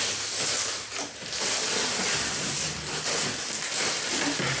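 Plastic poly mailer bags rustling and crinkling as they are pulled out of a cardboard box and handled.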